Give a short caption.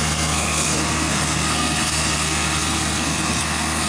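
Kuldeep 932 combine harvester working through a paddy crop, its diesel engine and threshing machinery running with a steady heavy drone.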